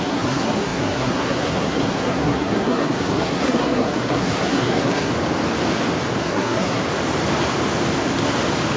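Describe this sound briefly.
Powerboats running past at cruising speed: a low steady engine hum.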